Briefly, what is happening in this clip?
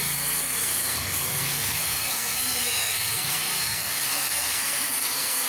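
Power tool grinding steel, a steady hissing grind held on the work, with a faint wavering whine underneath.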